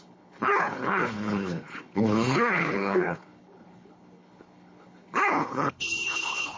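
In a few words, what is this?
dog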